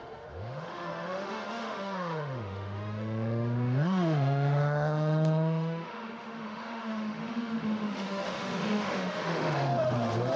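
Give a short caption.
Rally car engine revving hard.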